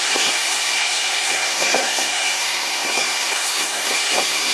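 Steady workshop hiss with a few faint, light clicks and taps scattered through it, as of small parts being handled.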